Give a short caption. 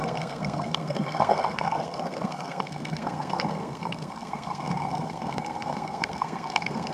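Underwater ambience heard through a submerged camera.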